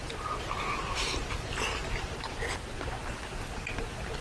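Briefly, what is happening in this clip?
A person eating udon noodles in broth with chopsticks: chewing and soft mouth noises.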